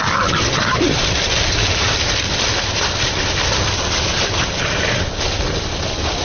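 American Bulldog puppy giving a couple of short yips about half a second in, over steady crunching and rustling of dry leaves under paws and feet.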